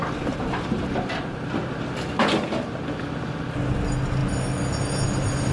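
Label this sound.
vehicle engine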